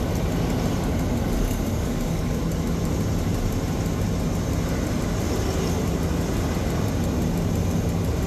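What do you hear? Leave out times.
Diesel shunting locomotive's engine running steadily, heard from inside the cab as it moves slowly along the platform track: a constant low drone with a steady hum.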